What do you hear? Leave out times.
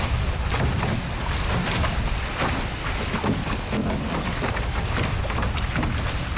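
Steady wind buffeting on the microphone of a GoPro mounted on a foiling A-Class catamaran under sail, a heavy low rumble, over the hiss of water spray off the boat.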